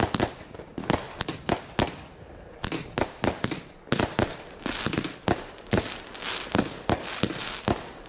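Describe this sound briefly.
Primed Pyrotechnics firework barrage cakes firing in quick succession.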